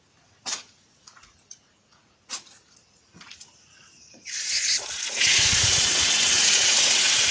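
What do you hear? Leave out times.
Water running hard from an outdoor ball-valve tap, splashing over a hand and onto potting soil.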